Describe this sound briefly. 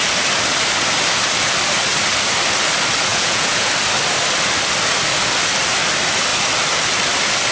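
Steady rush of a shallow stream and small waterfalls, an even hiss with no break.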